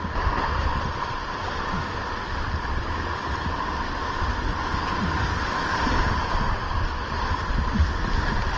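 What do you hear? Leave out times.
Whitewater rapids rushing steadily, with wind buffeting the microphone.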